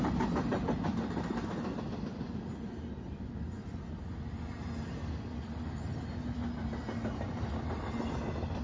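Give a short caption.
Double-stack intermodal freight train's container well cars rolling past: a steady rumble of steel wheels on rail with rapid clicking, swelling and easing as the cars go by.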